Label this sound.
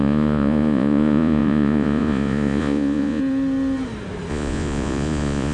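snowmobile engine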